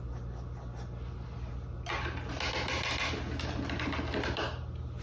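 Painting supplies being handled off the canvas: a quick, uneven run of small clicks and clatters, like a brush knocking against a jar or palette. It starts about two seconds in and lasts a couple of seconds.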